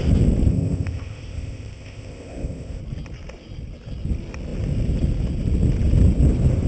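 Wind buffeting the helmet camera's microphone as a mountain bike rolls fast down a dirt trail, a low rumble with a few light clicks. It eases off in the middle and builds again toward the end.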